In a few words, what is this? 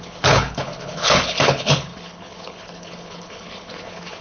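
simmering sauce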